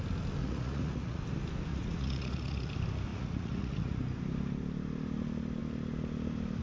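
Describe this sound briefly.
Honda Beat scooter's small single-cylinder engine running as the scooter rides through traffic. Its pitch falls and rises a couple of times as it slows and speeds up, over steady road and wind noise.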